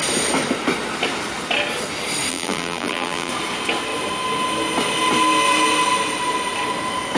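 SBB electric passenger train rolling slowly past over station track: irregular clacks and knocks as the wheels cross rail joints and points, over a steady high whine.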